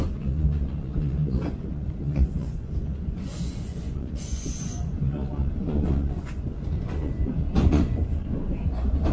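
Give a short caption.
Interior of a moving LIRR electric commuter train car: a steady low rumble of the running train with irregular knocks from the wheels over rail joints.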